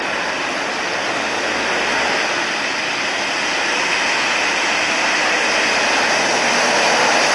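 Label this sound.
jet engine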